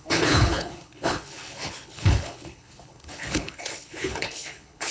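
Plastic bags and packed items being handled inside a cardboard box: a series of short rustles and bumps, loudest about half a second in.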